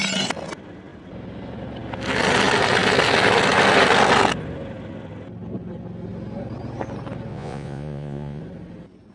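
A car tyre rolling over and crushing objects on concrete. Brittle plastic cracks and crackles briefly at the start. Then, for about two seconds, a heap of dry penne pasta gives a loud, dense crunching. After that the sound drops to a softer, quieter pressing of a soft object under the tyre.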